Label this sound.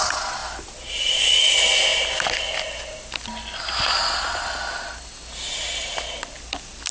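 breathing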